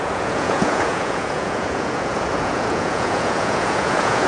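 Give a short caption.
Small waves breaking in foam and washing up the shore: steady surf noise that swells and eases, with some wind on the microphone.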